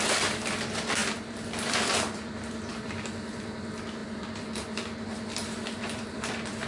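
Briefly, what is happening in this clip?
Plastic courier mailer bag and clear plastic wrapping crinkling and rustling in irregular bursts as a parcel is cut open with scissors and unpacked by hand.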